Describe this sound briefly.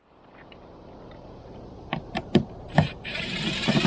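A few sharp clicks and knocks as the driver bit is set against the gauge faceplate's screws.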